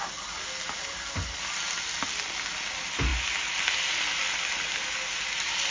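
Cubes of raw chicken breast sizzling in hot oil in a frying pan as they are scraped in off a cutting board, the sizzle growing louder as more pieces go in. Two dull knocks come about a second and a half and three seconds in.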